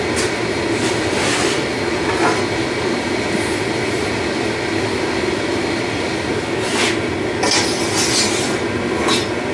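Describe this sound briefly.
Gas-fired forge burners running with a steady rush.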